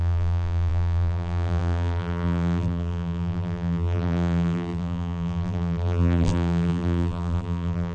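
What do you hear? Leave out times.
Kenworth T800's Caterpillar C15 diesel engine running steadily at highway cruise.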